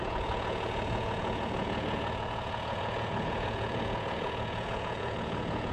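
Heavy-duty 16-ton single-axle wrecker's diesel engine running steadily.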